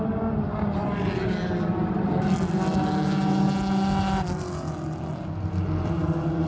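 Front-wheel-drive compact race cars running at high revs around a short oval track. The loudest car passes close about two and a half seconds in, and its engine note drops as it goes by.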